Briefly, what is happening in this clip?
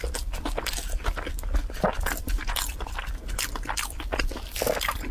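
Person biting and chewing a crunchy food close to the microphone: many sharp, irregular crunches in quick succession.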